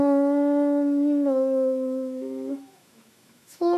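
A child humming a long held note that steps down slightly to a second held note, stopping about three seconds in, then a brief hummed note near the end.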